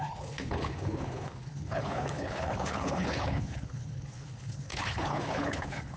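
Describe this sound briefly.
Metal ladle stirring a large aluminium pot of broth, scraping and knocking against the pot wall with the liquid sloshing, in irregular spells.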